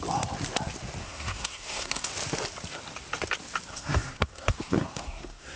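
Dry leaves, twigs and brush rustling and crackling as people move through thick undergrowth, with scattered irregular snaps and footsteps.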